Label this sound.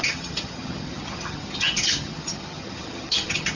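kissing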